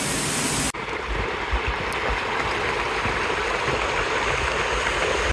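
Steady rush of a waterfall heard from right behind the falling water, hissy and bright; about half a second in it cuts to a duller, softer rush of flowing water.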